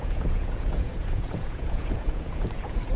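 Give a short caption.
Wind buffeting the microphone, with small waves slapping against a kayak's hull.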